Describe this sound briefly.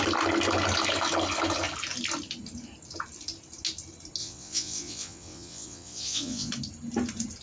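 Water running from a tap into a plastic bucket, a steady splashing hiss.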